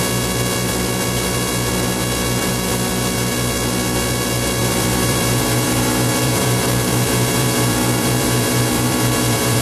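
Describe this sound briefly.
Steady electrical hum with many even overtones over a constant hiss, unchanging throughout: the noise floor of a blank stretch of audio track.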